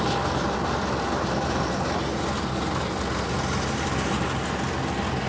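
Tractor's diesel engine running steadily.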